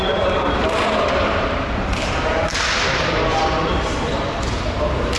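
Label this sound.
volleyball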